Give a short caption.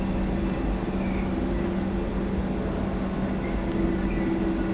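Comeng electric multiple unit heard from inside the carriage while running: a steady rumble and hum with a motor whine that falls slowly in pitch as the train loses speed, and occasional faint clicks.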